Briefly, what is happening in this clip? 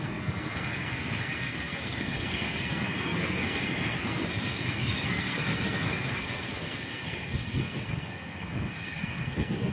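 Freight train of covered wagons rolling past: a steady rumble of wheels on rail.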